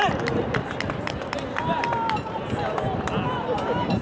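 Shouts and calls from players and spectators across an open soccer field, unclear at a distance, with a scattering of sharp clicks and knocks.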